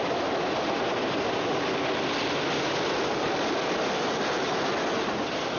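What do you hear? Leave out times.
Long string of autorack freight cars rolling past: a steady rush of steel wheels on rail, with a faint brief wheel squeal a couple of times.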